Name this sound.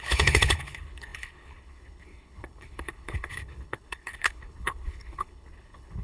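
airsoft gun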